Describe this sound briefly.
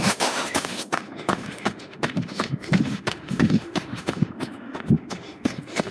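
Footsteps on a rocky, sandy shore: a quick, irregular series of scuffs and clicks.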